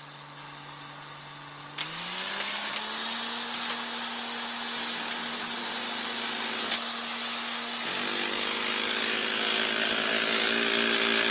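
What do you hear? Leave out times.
Truck-mounted borewell drilling rig running.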